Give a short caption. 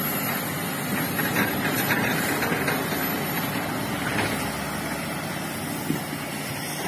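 Heavy diesel engines of an excavator and a dump truck running steadily under work, with occasional clanks of the bucket and machinery.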